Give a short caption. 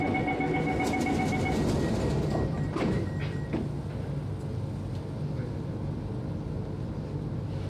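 Door-closing warning beeps on an Alstom Metropolis C751C metro train.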